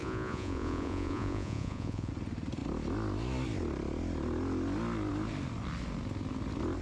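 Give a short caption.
Off-road motorcycle engine running continuously under throttle, its pitch rising and falling over and over as the rider opens and shuts the throttle and works through the gears.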